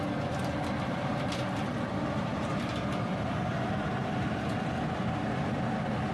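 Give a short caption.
Mesh belt peanut roasting machine running with a steady mechanical rush and hum. Scattered light ticks come from roasted peanuts dropping off the belt into a stainless steel bin.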